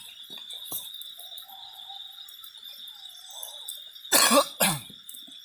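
A person coughs twice in quick succession, over the steady high chirring of crickets.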